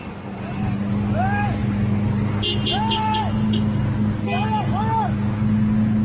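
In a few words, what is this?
car engine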